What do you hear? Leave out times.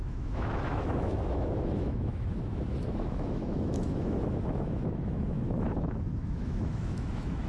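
Wind buffeting the camera microphone during a parachute descent.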